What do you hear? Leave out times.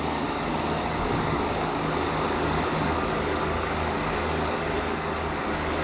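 Great Western diesel multiple unit pulling away, its diesel engines giving a low, pulsing drone under a steady rushing noise.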